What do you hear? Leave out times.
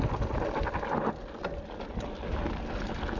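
Specialized Rockhopper hardtail mountain bike ridden over loose gravel and stones: tyres rolling on the stony ground, with frequent knocks and rattles from the bike over the rough surface.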